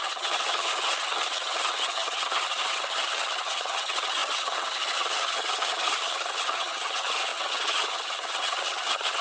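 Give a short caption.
Search-and-rescue helicopter hovering low overhead: loud, steady turbine and rotor noise that holds level throughout.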